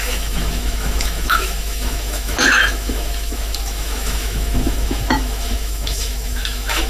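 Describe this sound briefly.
A metal spoon clinking against a bowl of cereal flakes in kefir several times.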